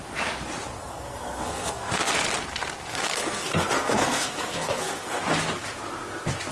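Pillows and bedding in a wooden crib being lifted and shifted by a gloved hand: a series of short fabric rustles, the loudest about two seconds in.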